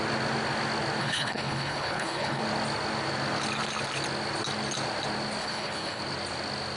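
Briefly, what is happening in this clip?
Insects trilling in one steady, high, even tone, with a few short sharp clicks.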